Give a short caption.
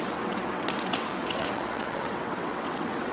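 Chalk tapping and scratching on a blackboard as a line of words is written.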